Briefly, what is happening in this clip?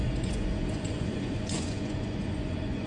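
Small metal repair tools clicking and clinking now and then over a steady low hum.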